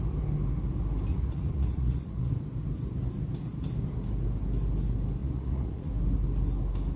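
Wet paintbrush being worked over watercolour paper, laying down a paint swatch: faint, soft scratchy strokes in irregular runs, over a low steady background rumble.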